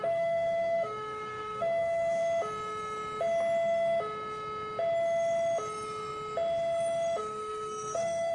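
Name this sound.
crossing alarm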